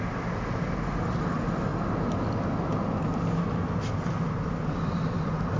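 Steady engine and road noise of a car, heard from inside the moving car.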